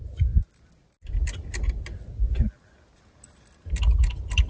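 Scattered light metallic clicks and clinks from hands working tools and parts in an engine bay, with bursts of low rumble in between.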